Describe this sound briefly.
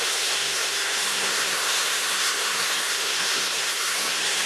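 Angle grinder with a cup brush scouring rust off a cast iron stove part: a steady, loud grinding hiss over the motor's even hum.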